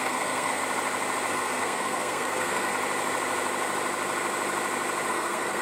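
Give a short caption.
Single-engine piston airplane's engine and propeller heard from inside the cockpit, a loud steady drone that holds the same pitch throughout.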